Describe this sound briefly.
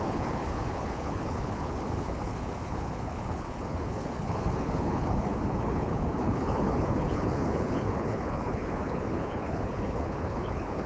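Sea surf washing onto a sandy beach, a continuous rush of breaking waves.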